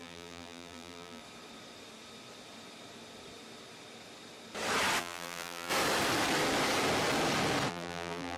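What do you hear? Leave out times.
Jet fighter engine roaring as the aircraft passes low over a carrier deck.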